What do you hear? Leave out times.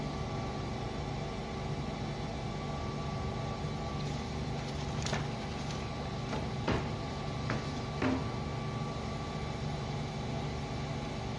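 Seypa 92 PMC paper guillotine running idle with a steady motor hum, between cuts.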